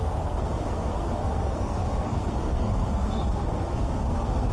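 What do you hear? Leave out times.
Steady low outdoor rumble of wind and distant traffic.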